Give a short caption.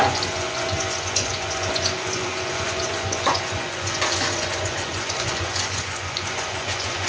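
Cumin seeds and a dried red chilli crackling in hot ghee in a kadhai during tempering (tadka): a steady sizzle with scattered small pops.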